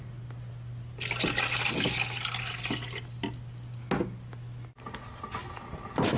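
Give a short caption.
Kitchen handling sounds.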